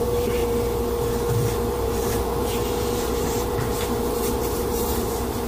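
Charcoal pencil strokes scratching and rubbing on drawing paper, soft and irregular. Under them runs a steady faint hum at one pitch.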